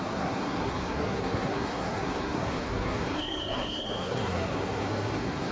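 Steady city street noise of passing traffic, a dense even rumble and hiss, with a short high-pitched squeal a little past halfway.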